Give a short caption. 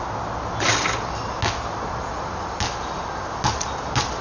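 Basketball bouncing on a backyard court: sharp slaps at irregular spacing, loudest just after each shot.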